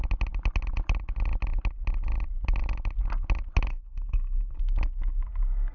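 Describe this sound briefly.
Mountain bike riding over a rough, stony dirt track, picked up by a camera riding along with it: a dense clatter of rattles and knocks from the bike over stones and ruts, with wind rumbling on the microphone.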